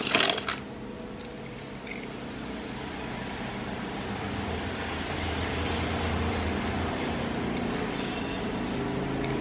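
Toy vehicles clattering against each other as a hand pulls them from a cardboard box, then a steady vehicle-like running noise with a low hum that gradually grows louder.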